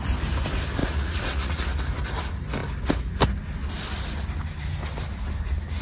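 Soft scratching and rustling on fabric as two kittens wrestle on a quilted jacket and blanket, over a steady low rumble, with a sharp click about three seconds in.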